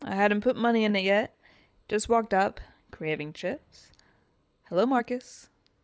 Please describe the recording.
Speech > Solo speech
“The Vending Machine Knows My Name” (surreal / absurd horror / deadpan weird)
A deadpan descent into vending machine madness. Bizarre, slightly creepy, and oddly emotional—perfect for strange audio fiction or voice acting with a twist. Script: It started when the vending machine said my name. I hadn’t put money in yet. Just walked up, craving chips. “Hello, Marcus,” it said. My name’s not on my badge. Not on my shirt. I don’t even go here. Then the screen blinked: “Do you still miss her?” I hit B6. Salt & vinegar. The bag came out already open. Yesterday it offered me forgiveness. Today it offered a knife and a choice. I think it’s trying to help. The weird part? The chips are still really good.
Script, absurd, weirdfiction, surrealhorror